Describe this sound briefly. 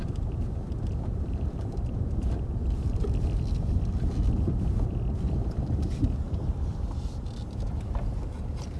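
Inside a car driving over a gravel track: steady low road rumble with scattered clicks and ticks.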